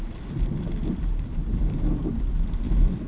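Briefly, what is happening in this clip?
Heavy downpour beating on a car's roof and windshield, heard from inside the moving car over a low, uneven road rumble.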